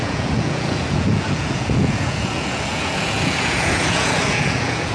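Road traffic with motorcycle engines passing, one going by close about three and a half seconds in.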